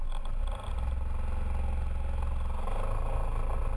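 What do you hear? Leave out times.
Scooter engines idling at a stop with a steady low rumble, heard through a handlebar-mounted GoPro housing.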